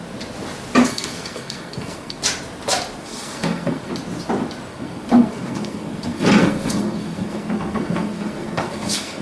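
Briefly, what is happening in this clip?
A metal frame being fitted onto the top edges of the glass panels of a collapsible glass terrarium: a series of irregular knocks, clicks and light scrapes of metal against glass.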